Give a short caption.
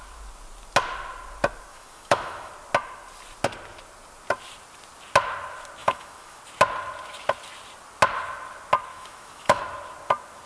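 Axe chopping into a solid log to split it.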